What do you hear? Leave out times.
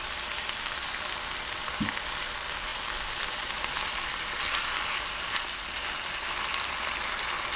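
Chicken thighs sizzling in hot oil in a cast-iron skillet as they are laid in piece by piece.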